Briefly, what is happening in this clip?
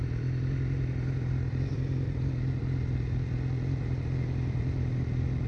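BMW S1000R's inline-four engine idling steadily while stopped.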